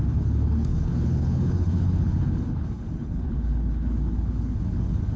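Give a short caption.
Volvo B11RT coach's 11-litre straight-six diesel engine and road noise heard from inside the passenger saloon at speed.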